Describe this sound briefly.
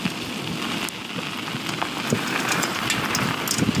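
Bicycle tyres rolling fast over a gravel road.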